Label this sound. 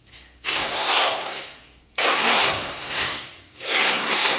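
adhesive tape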